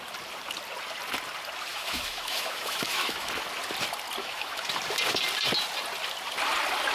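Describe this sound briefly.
Water trickling, with scattered clicks and snaps over it.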